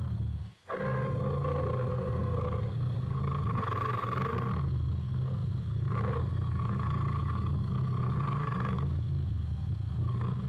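Lion roaring, a loud, drawn-out roar with a deep rumble. It breaks off briefly about half a second in, then runs on for about ten seconds and stops abruptly near the end.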